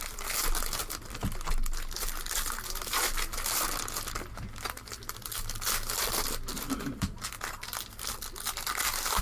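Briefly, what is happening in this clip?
Foil wrappers of Panini Prizm soccer card packs crinkling and tearing as they are ripped open by hand, with irregular rustling bursts throughout. A stack of cards is handled in between, with a few dull knocks.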